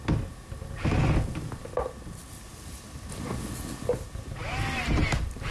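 Cordless drill/driver driving Phillips-head screws: two short runs of the motor, about a second in and near the end, each rising then falling in pitch, with a few sharp clicks between them.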